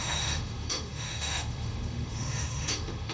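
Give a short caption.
Belt-driven metal lathe running with a steady low hum.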